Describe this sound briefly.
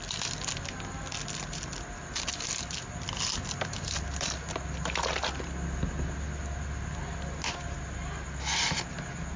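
Cardboard snack box and plastic packaging being opened by hand: scattered short tearing, crinkling and clicking sounds of paperboard and plastic, ending with clear plastic film being peeled off a tray.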